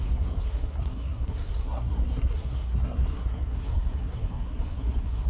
Sound effects > Natural elements and explosions
atmospheric sounds of the park, cars driving in the background, birds singing, people talking, foliage rustling , the park in the summer
vehicles, people, background-sound, birds, park